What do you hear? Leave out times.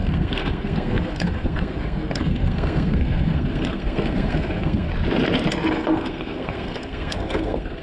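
Mountain bike ridden over a rough trail.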